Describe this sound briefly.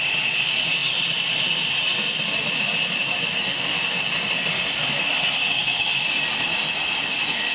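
A vertical band saw running while ripping a wide wooden slab, with a steady high-pitched hiss and whine.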